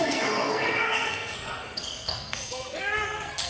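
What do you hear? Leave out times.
Basketball being dribbled on a hardwood gym floor during play, the bounces echoing in a large hall, mixed with indistinct shouts and chatter from players and spectators.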